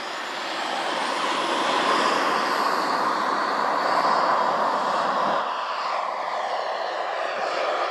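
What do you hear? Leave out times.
Radio-controlled model of a CT-114 Tutor jet trainer in flight.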